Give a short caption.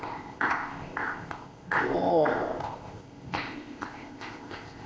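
Table tennis rally: the ball clicks sharply off the paddles and the table in an uneven series of quick hits, with a man's voice now and then.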